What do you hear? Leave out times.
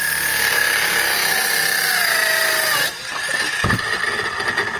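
Cordless DeWalt circular saw cutting through 3/4-inch plywood.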